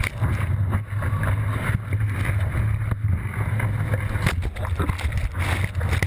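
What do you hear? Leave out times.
Seawater rushing and splashing over a surfboard-mounted GoPro, with a loud low rumble of water and wind against the camera housing and frequent sudden splashes as the board paddles through and rides breaking surf.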